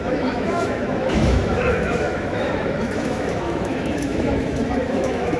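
Indistinct talking of several people in a large indoor hall, no words clear, with a single low thump a little under one and a half seconds in.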